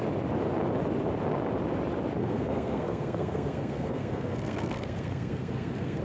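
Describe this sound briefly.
Steady running of a motorcycle ridden along the road, with wind rushing over the microphone and a constant road noise.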